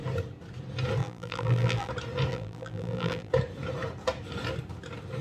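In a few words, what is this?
cake scraper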